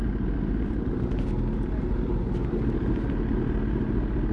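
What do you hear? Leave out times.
Motorcycle on the move: a steady, loud low rumble of wind on the microphone, with the engine running underneath.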